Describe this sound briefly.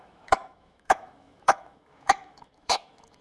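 A man imitating an Asian elephant's chuckling call by blowing into his cupped hands.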